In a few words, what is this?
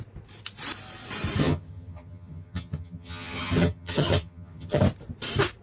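cordless drill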